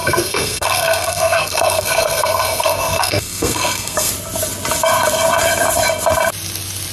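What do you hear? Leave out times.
Pork trotter pieces being stir-fried in a dry nonstick wok: a steady sizzle with irregular scraping and knocking strokes of the stirring against the pan, as the excess water is cooked off the meat.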